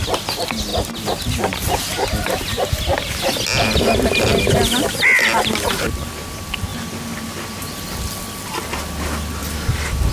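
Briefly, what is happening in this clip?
Chickens: a rooster crowing and hens clucking.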